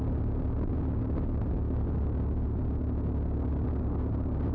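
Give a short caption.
Motorcycle engine running at cruising speed under heavy wind rumble on the microphone.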